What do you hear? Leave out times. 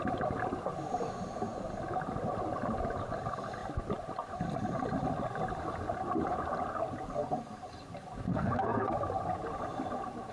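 Scuba regulator breathing heard underwater.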